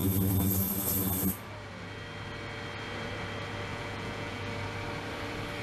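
Ultrasonic tank and liquid-circulation pump running. A loud mains-pitched buzz lasts about the first second and a half, then cuts off. What remains is a quieter steady hum with a faint whine, and the loud buzz comes back right at the end.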